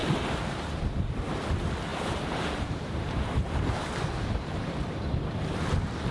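Strong wind buffeting the microphone over the rush and splash of choppy waves against a Sabre 36 sailboat's hull as it sails through rough water, spray breaking off the bow. The noise surges and falls about once a second with the gusts and waves.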